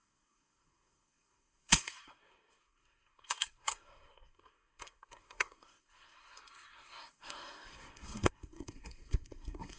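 A single shot from a Umarex Gauntlet 5.5 mm PCP air rifle about two seconds in: a sharp, short crack. Several smaller clicks follow, then rustling and thumps of handling and movement through brush.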